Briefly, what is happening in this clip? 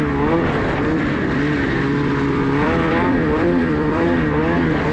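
Ski-Doo 850 two-stroke snowmobile engine running hard through deep snow.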